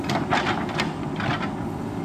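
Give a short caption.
JCB backhoe loader's diesel engine running under load while the backhoe bucket digs into rocky soil.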